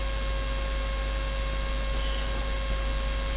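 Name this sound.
electrical hum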